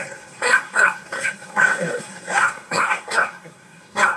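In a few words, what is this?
dog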